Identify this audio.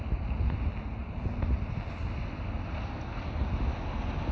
Soundscapes > Urban
An electric bus passing the recorder in a roundabout. The sound of the bus tires can be heard in the recording. Recorded on a Samsung Galaxy A54 5G. The recording was made during a windy and rainy afternoon in Tampere.